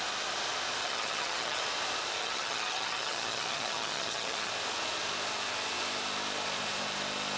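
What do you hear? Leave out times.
Handheld electric power drill running steadily at full speed with a high whine.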